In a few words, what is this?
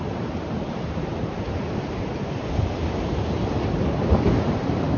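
ocean waves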